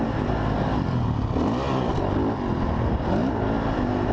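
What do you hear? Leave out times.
Motocross dirt bike engine heard from the bike's own onboard camera, revving up and down as the rider works the throttle and gears around the track, with wind rushing over the microphone.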